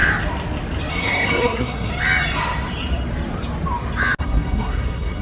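A bird calling repeatedly, short calls coming about every one to two seconds over a steady background hum.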